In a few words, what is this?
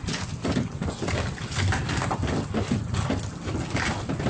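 cooking pan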